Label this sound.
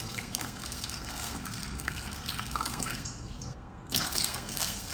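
pouring water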